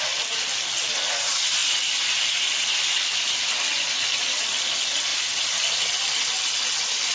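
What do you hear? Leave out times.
Boneless chicken pieces sizzling in hot oil on a tawa.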